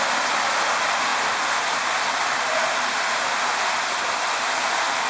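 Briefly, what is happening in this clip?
Steady rushing of water and the raft sliding through an enclosed water-slide tube.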